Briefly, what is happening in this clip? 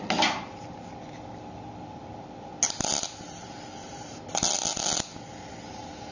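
Brief bursts of MIG tack welding and metallic clinks and scrapes of small steel parts on a steel welding table, over a steady hum.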